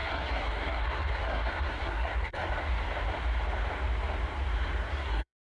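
Passenger train passing close by, a steady rumbling, rushing noise that cuts off suddenly about five and a half seconds in.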